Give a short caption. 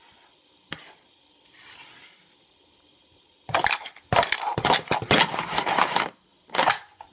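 Plastic dice clicking down one at a time on a hard tabletop.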